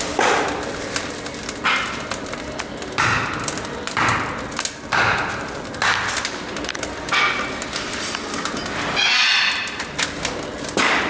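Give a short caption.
Firewood burning in a fireplace firebox, crackling and popping at irregular intervals with short hissing flare-ups.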